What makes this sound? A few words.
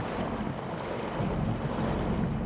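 motorboat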